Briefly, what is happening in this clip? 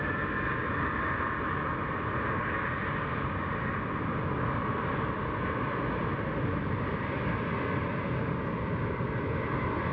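Airbus A330-300's twin Pratt & Whitney PW4168A turbofans on the takeoff roll.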